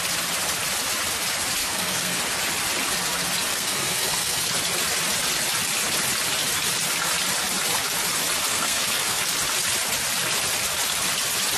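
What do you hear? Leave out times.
Soft rain falling on zinc sheet roofing: a steady, even hiss of many drops, with scattered sharper taps of single drops.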